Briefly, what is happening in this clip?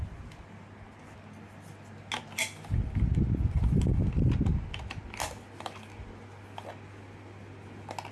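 A hard plastic toy being handled and its battery cover fitted: three spells of rubbing, rumbling handling noise with sharp plastic clicks and taps between them, over a steady low hum.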